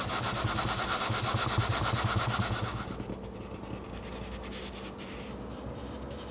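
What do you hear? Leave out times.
A paper towel rubbed around the inside rim of a metal cake pan, wiping it clean.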